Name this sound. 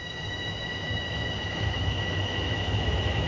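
subway train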